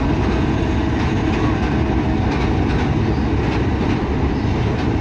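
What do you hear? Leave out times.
Passenger train crossing a steel truss railway bridge: a steady rolling noise of wheels on rails.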